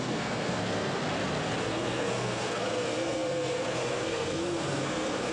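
Several dirt late model race cars' V8 engines running hard in a pack, their pitch wavering up and down as they throttle through the turn.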